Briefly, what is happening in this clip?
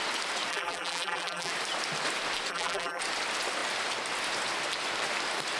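Slabs of tofu frying in hot oil in a nonstick pan: a steady sizzle.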